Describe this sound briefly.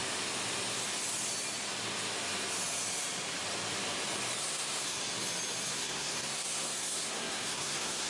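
Steady, loud hiss that changes little throughout, with a faint low hum beneath it.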